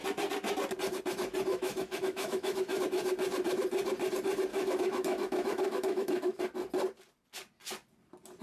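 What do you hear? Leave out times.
A saw blade cutting through a fibreglass armour shell along its seam, in fast, even rasping strokes.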